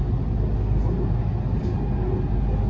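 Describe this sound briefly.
Canada Line SkyTrain running along its elevated guideway, heard from inside the passenger car: a steady low rumble of wheels on the rails and the train's running gear.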